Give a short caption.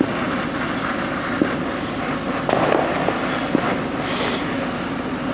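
Car fire being fought with a hose: a fire engine's pump running with a steady hum under rushing, hissing noise and scattered sharp cracks.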